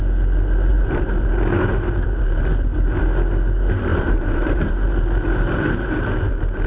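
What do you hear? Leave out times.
Jet boat's engine running steadily at speed, a deep drone under the rush of water and wind.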